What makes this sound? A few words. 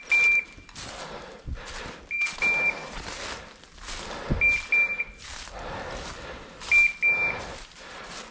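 beeper collar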